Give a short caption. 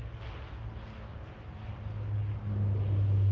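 Twin turboprop engines of a Flybe Dash 8 airliner running.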